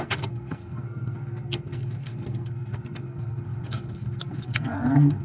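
Scattered small metallic clicks and ticks of a hex driver turning out the handle bolt of a key cutting machine, over a low steady hum. A brief vocal hum rises near the end.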